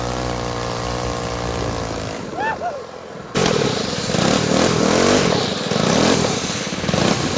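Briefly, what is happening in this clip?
Small gasoline engines of drift karts revving up and down as they are driven hard.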